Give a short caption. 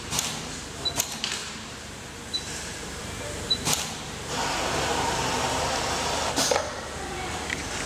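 Automatic pattern sewing machine at work.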